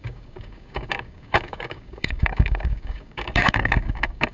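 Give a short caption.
Kittens batting and pawing at a GoPro camera: quick knocks, taps and scrapes of paws against the camera housing.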